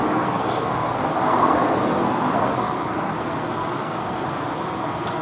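Air force helicopter flying past overhead at a distance: a steady, even engine and rotor noise that fades a little over the last few seconds.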